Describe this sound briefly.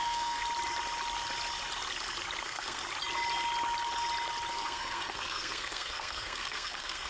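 Water pouring steadily from a bamboo spout onto wet stones and splashing into a small pool, a continuous stream with no break.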